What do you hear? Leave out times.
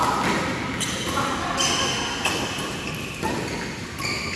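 Badminton rally in a large hall.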